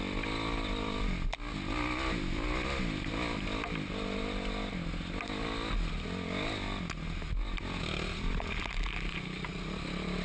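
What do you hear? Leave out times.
Dirt bike engine revving up and down as it rides a rough, muddy trail.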